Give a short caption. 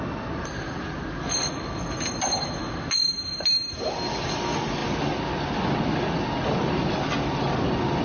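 CNC double-end pipe chamfering machine running with a steady mechanical hum.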